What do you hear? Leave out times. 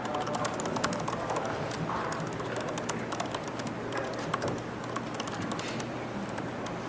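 Laptop keyboard typing: a faint, quick run of keystroke clicks as a sentence is typed out.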